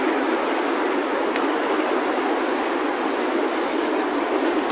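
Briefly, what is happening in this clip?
Steady rushing of a fast-flowing river current.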